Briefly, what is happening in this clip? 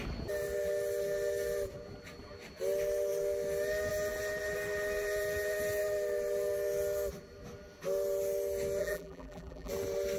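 Steam locomotive's chime whistle sounding a chord in four blasts: short, long, short, long.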